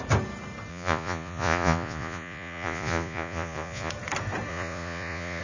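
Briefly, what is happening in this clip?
Hydraulic crawler excavator's diesel engine and hydraulics running.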